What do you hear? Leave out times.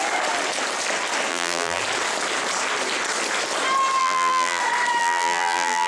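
An audience applauding steadily.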